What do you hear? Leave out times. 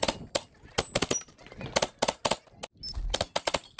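Rapid strings of gunshots from a direct-blowback pistol-calibre carbine firing Magtech 115-grain steel-cased 9mm rounds, the shots coming in quick runs with short pauses between them.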